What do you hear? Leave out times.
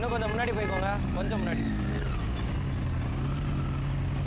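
Motorcycle engine running steadily at low revs in slow, stop-start traffic. Vehicle horns toot several times.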